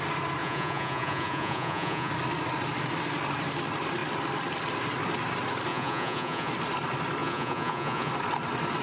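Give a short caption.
Propeller of a homemade electric outboard, a 24–48 V permanent-magnet DC motor driving an old Suzuki outboard's lower unit, running at about half throttle and churning water in a test barrel: a steady, loud frothing splash with the motor and gears' even whine running through it.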